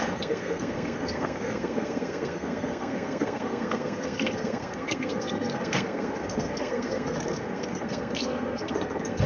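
Small boiled potatoes frying in hot oil, a steady sizzle, now fried to a light brown. A few light clicks come from the utensils against the pan, the clearest about six seconds in.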